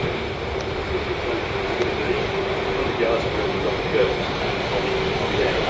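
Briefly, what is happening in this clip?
A Class 172 Turbostar diesel multiple unit runs slowly into the platform, growing steadily louder as it approaches, with a steady whine held throughout.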